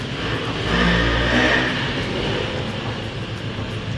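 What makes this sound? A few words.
car engine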